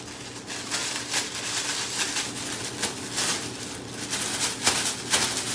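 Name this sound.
plastic glove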